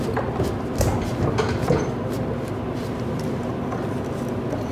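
A few faint metallic clicks and knocks of a hand wrench being worked on a motorcycle's front axle nut to crack it loose, the sharpest knock about one and a half seconds in.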